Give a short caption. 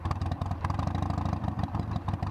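Harley-Davidson Sportster's air-cooled V-twin running steadily at low speed while ridden slowly on a gravel road.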